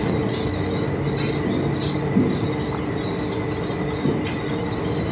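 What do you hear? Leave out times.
Steady high-pitched chirring of insects, with a low steady hum beneath it and a few soft knocks.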